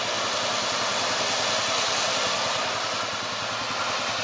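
Steady engine running with a broad hiss of machinery: an ATV-mounted 3,000-pound electric winch hauling a stuck two-wheel-drive Ford Explorer along a taut line while the Explorer's engine is given gas.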